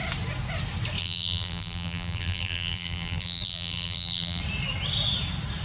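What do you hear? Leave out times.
Birds chirping in short, repeated bursts, over a thin steady high insect drone and a low steady rumble.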